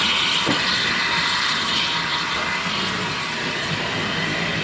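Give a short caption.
Avonside 0-4-0 saddle-tank steam locomotive and its coach pulling away and receding.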